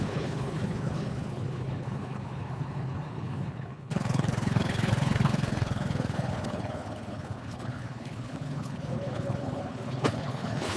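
Outdoor road ambience with a low hum of traffic, then, after a cut about four seconds in, the engines of several small motorbikes running as they ride along a dirt lane, their rumble easing over the following seconds. A click about ten seconds in, and just before the end a cut to water pouring from a bucket into a plastic tub.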